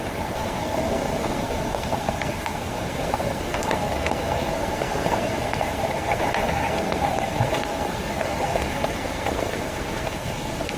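Underwater noise picked up by a submerged GoPro: a steady crackling fizz with scattered sharp clicks and pops.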